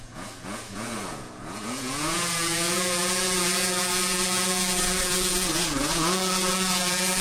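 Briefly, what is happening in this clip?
Motorcycle engine revving hard under load.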